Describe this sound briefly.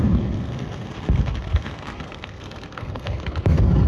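Fireworks display shells bursting.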